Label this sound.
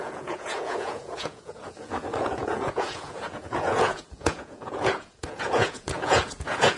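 fingernails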